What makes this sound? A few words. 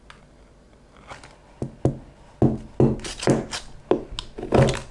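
packaging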